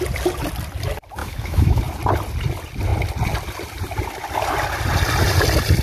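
Wind rumbling on the microphone over lake water lapping against shore rocks; near the end, water pours and splashes out of a net bag as it is lifted from the lake with a caught tilapia inside.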